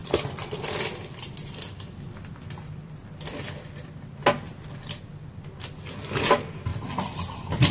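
Hands fetching and handling a paintbrush: scattered light clicks and short bursts of rustling, on and off.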